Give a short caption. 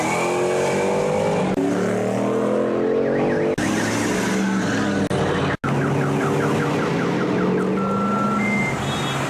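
G-body car's engine revving hard, its pitch climbing and falling again and again, with tyre squeal as the car swings sideways across the street.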